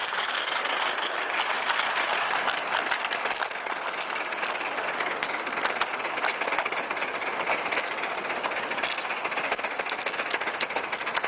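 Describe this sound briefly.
A 16mm-scale live-steam De Winton quarry locomotive running along its track. It makes a steady hissing noise, with scattered clicks and rattles from the wheels and wagon.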